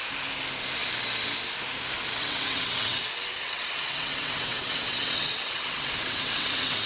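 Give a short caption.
Angle grinder fitted with a carbide wood-grinding disc running continuously and cutting into a mahogany table leg, hogging out the bulk of the wood for a spiral groove. It makes a loud, steady grinding whine whose pitch shifts up and down as the disc bites into the wood and eases off.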